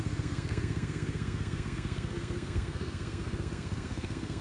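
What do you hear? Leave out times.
A small engine running steadily off to one side.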